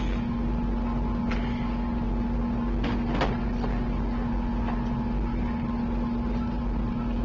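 Loud, steady ventilation noise inside an Airbus A380 cabin, a constant hum with a steady low tone and no change in level. A few sharp knocks cut through it, about one and a half seconds in and twice close together around three to three and a half seconds in.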